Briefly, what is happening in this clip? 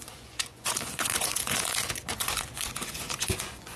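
Foil wrapper of a hockey trading card pack being torn open and crinkled by hand.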